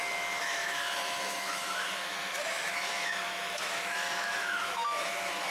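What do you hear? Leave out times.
Cordless electric hair clipper buzzing steadily as it cuts hair held up on a comb (clipper-over-comb).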